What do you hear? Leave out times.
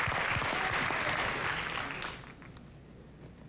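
Game-show studio audience applauding.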